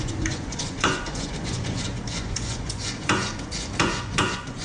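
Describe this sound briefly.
Ratchet wrench clicking in short bursts with metal clinks, tightening the 12 mm bolt on a front brake caliper.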